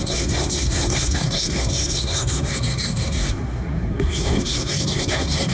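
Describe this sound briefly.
Steel blade of a Ganzo 440C folding knife scraping back and forth in repeated sharpening strokes on a 1000-grit Nubatama Ume whetstone, with a few brief pauses between sets of strokes.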